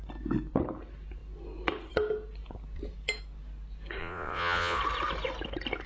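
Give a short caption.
Wet slurping as pink dessert is sucked out of plastic test tubes.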